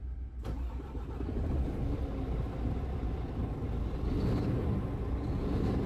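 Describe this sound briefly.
Scania R truck's diesel engine running, heard from the cab.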